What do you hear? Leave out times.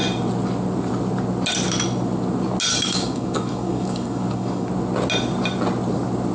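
A metal fork clinking against ceramic bowls.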